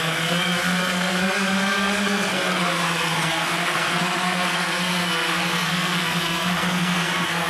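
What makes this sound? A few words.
drone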